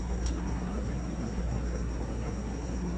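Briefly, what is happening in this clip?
A cricket trilling steadily at a high pitch over a constant low hum, with a few faint clicks.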